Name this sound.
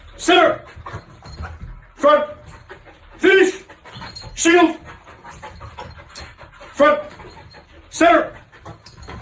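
dog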